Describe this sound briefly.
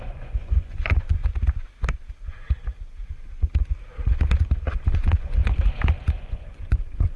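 Wind buffeting an action camera's microphone on a mountain bike descending dry, rocky singletrack, with frequent clicks and rattles from the bike and its tyres running over stones.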